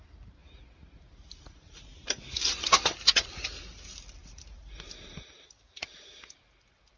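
Rustling, scraping and clicking of a hand-held phone being moved about under the car, loudest in a burst of clicks around two and a half to three and a half seconds in, over a faint low rumble that stops about five and a half seconds in.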